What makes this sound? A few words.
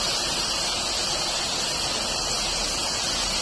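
frying oil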